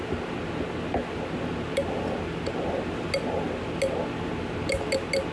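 A metal spoon clinks against a glass mixing bowl of creamy noodles, about eight sharp ringing clicks at uneven spacing that come faster near the end.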